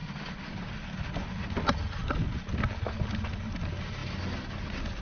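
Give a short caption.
Bicycle rolling over sandy, packed ground: a steady low rumble with a few sharp clicks and rattles as it jolts over bumps.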